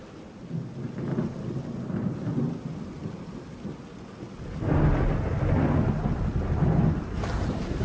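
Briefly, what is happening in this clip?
Stormy sea ambience: a steady wash of rain and wind.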